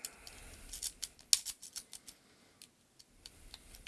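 A twisted rake pick scraping in and out of a clear practice padlock's pin tumblers under a tension wrench, with many quick, irregular small metallic clicks and scrapes.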